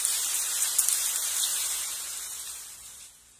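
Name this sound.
rain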